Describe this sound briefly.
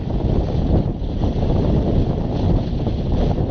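Wind buffeting the camera's microphone: a steady, loud rumble of noise heavy in the lows, with no let-up.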